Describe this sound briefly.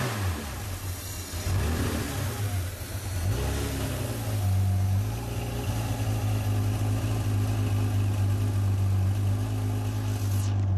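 Air-cooled Porsche 911 flat-six (a 3.6 litre in a 1984 car) running with the engine lid open.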